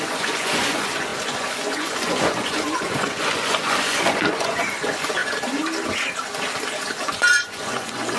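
Water trickling and splashing steadily. About seven seconds in comes a single sharp knock with a brief ringing tone, the loudest sound.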